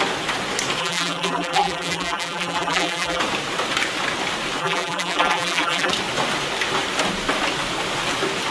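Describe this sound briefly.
Steady rain, with many separate drop hits standing out from the even hiss throughout.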